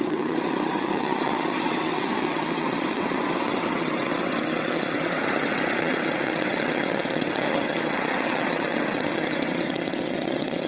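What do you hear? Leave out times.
Engines of a large radio-controlled scale model of a Fokker F.VIIb/3m trimotor running steadily.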